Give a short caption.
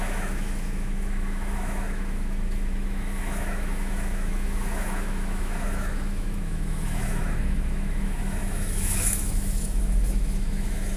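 Car engine idling steadily, heard inside the cabin as a low rumble with a steady hum.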